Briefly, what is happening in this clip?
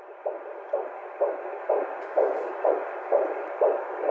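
Fetal heartbeat as heard through a Doppler monitor.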